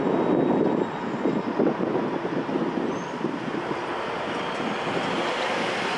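Steady rumble and hiss of a train receding past a level crossing, with wind buffeting the microphone; the hiss swells higher and louder toward the end, then cuts off suddenly.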